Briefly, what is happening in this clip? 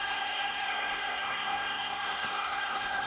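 Electric motor of a truck-mounted rig starting up and running steadily, driving an uncovered roller chain and sprockets.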